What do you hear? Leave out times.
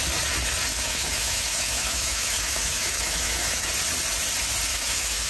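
Wild pig bacon sizzling steadily as it fries in a cast-iron skillet, with a few clinks and scrapes of a utensil turning the strips.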